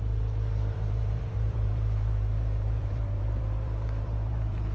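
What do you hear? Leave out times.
Steady low engine drone that holds an unchanging pitch.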